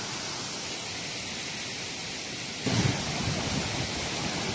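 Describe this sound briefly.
Steady rushing noise of a distant mountain waterfall.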